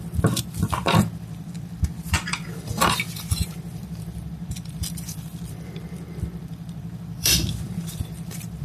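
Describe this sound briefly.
Scattered clicks, taps and clinks of small plastic and metal parts as a SRAM Eagle GX 12-speed rear derailleur is taken apart by hand and its pieces are set on a workbench.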